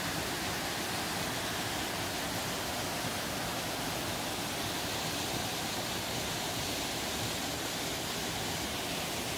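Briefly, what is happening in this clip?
Waterfall cascading down steep rock slabs: a steady, unbroken rush of falling water.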